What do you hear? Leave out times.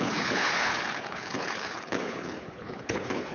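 Aerial fireworks display: many sharp bangs from bursting shells in quick succession.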